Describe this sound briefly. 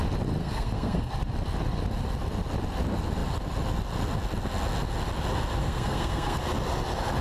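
Steady wind noise on a handlebar camera's microphone from a moving bicycle.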